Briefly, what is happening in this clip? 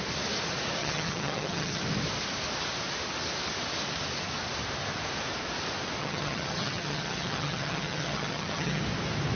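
Thunderstorm: steady rain with thunder rolling several times.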